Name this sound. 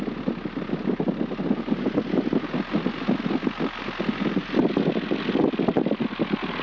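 aircraft engine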